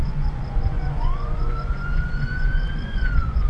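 Emergency vehicle siren wailing in one slow cycle: the pitch dips at first, climbs to a higher tone and rises gently, then falls near the end, over a steady low rumble.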